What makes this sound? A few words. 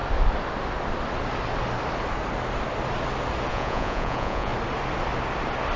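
ocean surf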